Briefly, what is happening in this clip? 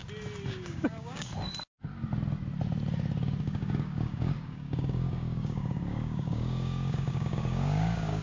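Trials motorcycle engine running as it is ridden through a woodland section, the revs rising and falling in repeated short blips.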